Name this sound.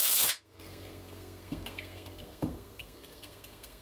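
air blow gun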